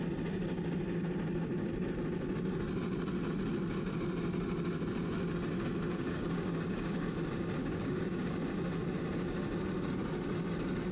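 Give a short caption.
1928 Lima Shay geared steam locomotive working at full power up a steep grade. Its exhaust and running gear make a steady, very loud sound.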